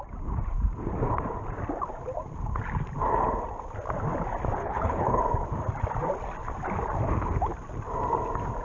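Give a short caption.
Muffled water sloshing and gurgling around an action camera held underwater while snorkelling, in uneven surges with small knocks.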